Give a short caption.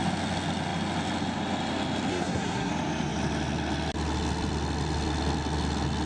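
John Deere 9520 tractor's 12.5-litre diesel engine running steadily.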